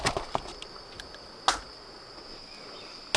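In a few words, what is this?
insects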